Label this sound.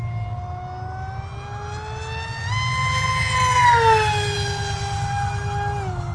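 RC airplane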